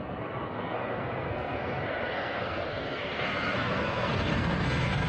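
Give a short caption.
Boeing 737-900's twin CFM56 turbofan engines on final approach, passing low overhead.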